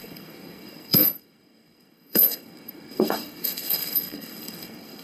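Steel chain and padlock clinking and clanking as hands work to unfasten the chain from an ankle: a sharp metal clank about a second in, another just before halfway, then a quick cluster of clinks and a few lighter ones.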